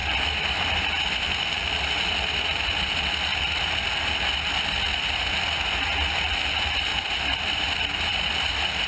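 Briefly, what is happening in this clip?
Single-engine light plane climbing out just after takeoff: its piston engine running steadily under power, mixed with loud wind rushing over the outside-mounted camera.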